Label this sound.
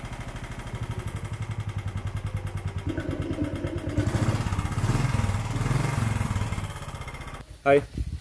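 motorcycle engine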